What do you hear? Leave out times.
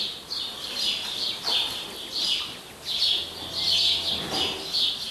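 A continuous chorus of rapid, high-pitched pulsing calls.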